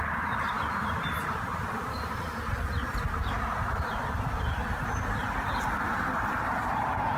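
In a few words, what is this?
honeybees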